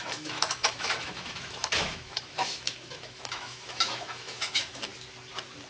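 Close-up eating sounds: chewing and wet mouth sounds, with a metal spoon clinking and scraping in a pot of soft tofu stew (sundubu-jjigae). A louder crackling smack about one and a half seconds in.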